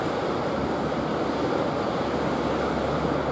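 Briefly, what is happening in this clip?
Ocean surf breaking and washing steadily, with wind buffeting the microphone.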